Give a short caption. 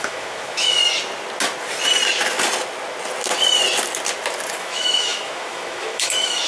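Utility knife slicing the tape and cardboard of a shipping box in repeated scraping strokes.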